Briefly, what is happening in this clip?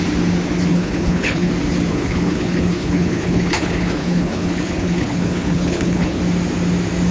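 Dust extraction system's extractor fan running steadily with a low hum. A few faint clicks sound over it.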